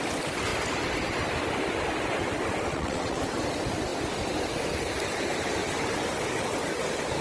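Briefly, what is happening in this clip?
Steady wash of sea surf on a beach, with a low rumble of wind on the microphone.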